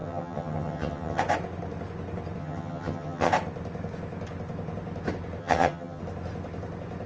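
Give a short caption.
Sandpaper strip pulled out of a guitar's set-neck joint, sanding the neck heel to fit the body.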